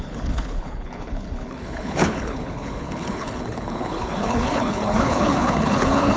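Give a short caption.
1/10 scale RC crawler driving over rough ground, its 540 electric motor and gears whirring.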